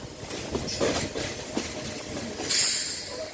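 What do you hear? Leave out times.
Sri Lanka Railways Class S11 express train running over the track, with a steady rumble and scattered clicks of the wheels on the rails. Four bursts of high-pitched wheel squeal come through.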